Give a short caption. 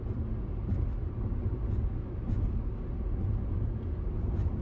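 Car driving along the road: a steady low rumble of engine and tyre noise.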